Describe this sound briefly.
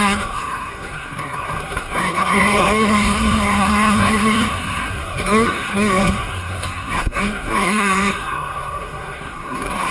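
Dirt bike engine heard from on board, revving hard with its pitch climbing and dropping again and again as the throttle is opened and rolled off through the gears.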